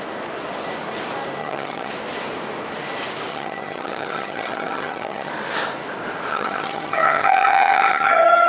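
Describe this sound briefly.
Steady background noise.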